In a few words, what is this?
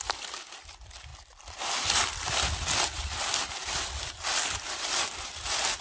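footsteps in leaves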